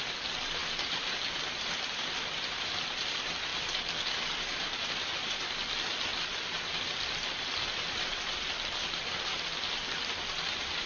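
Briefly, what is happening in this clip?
Steady heavy rain falling, an even patter of many drops without pause or change.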